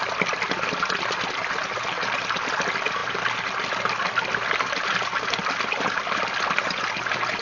Plätchern der Quelle am Freidrichsbrunnen
Landkreis Bad Dürkheim, Rheinland-Pfalz, Deutschland, April 2020